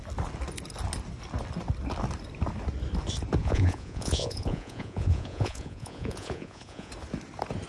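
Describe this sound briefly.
Running footfalls on a dirt forest trail: a steady run of short thuds as the runner and a dog on a leash move along the path.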